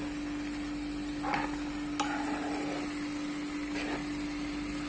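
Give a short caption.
A spoon stirring and scraping grated zucchini and egg in a frying pan.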